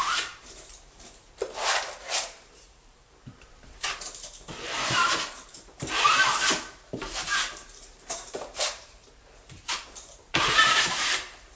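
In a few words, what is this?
drywall knife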